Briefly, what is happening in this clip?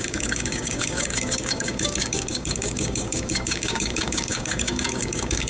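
A metal fork beating eggs in a glass bowl: rapid, continuous clinking of the tines against the glass.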